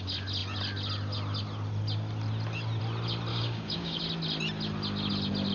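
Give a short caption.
Outdoor ambience: small birds chirping, with a fast, buzzy repeated call, over the low hum of an engine rising and falling like a passing vehicle.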